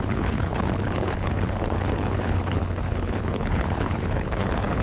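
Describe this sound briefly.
A drone's propellers and motors whir steadily in flight, heard from the camera mounted on it, with a constant low hum under a rushing hiss of prop wash and wind on the microphone.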